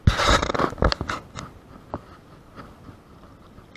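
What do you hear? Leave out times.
Handling noise on a bike-mounted camera.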